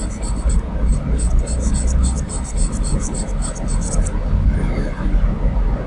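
Sharp charcoal pencil scratching on layout paper in quick short hatching strokes, about six a second, stopping a little over four seconds in.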